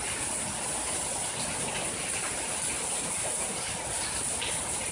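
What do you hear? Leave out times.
Steady rain falling on a garden, an even high hiss with a few faint drip ticks scattered through it.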